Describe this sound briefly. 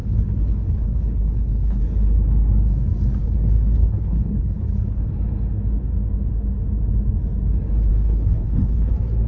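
A moving car's road and engine noise heard from inside the cabin: a steady low rumble.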